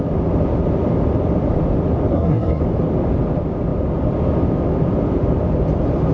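Steady cabin noise of an Airbus A321 airliner in flight, heard from an economy seat: an even, unbroken low rumble of engines and rushing air.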